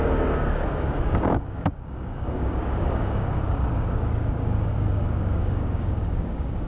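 Honda ADV 160 scooter's single-cylinder engine running under way, with two sharp knocks close together about one to one and a half seconds in, after which the engine sound settles lower.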